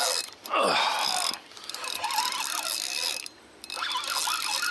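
Fishing reel ratcheting as line is worked on a bent rod with a fish on. About a second in comes a loud, brief sound that falls sharply in pitch.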